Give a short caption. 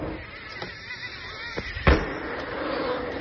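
Mountain bike riding the dirt jumps: tyres rolling and skidding on packed dirt.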